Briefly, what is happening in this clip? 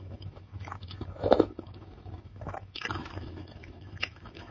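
Close-miked eating sounds from a bowl of chicken soto with glass noodles.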